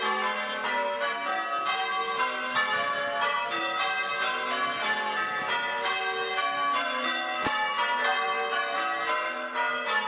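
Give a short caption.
Church tower bells being change rung: the bells strike one after another in a steady, unbroken run of changes, each note ringing on into the next.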